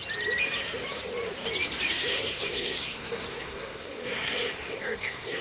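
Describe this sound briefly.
Birds calling: runs of short, low, falling notes with higher chirps above them.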